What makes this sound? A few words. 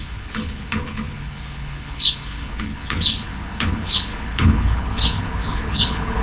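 bird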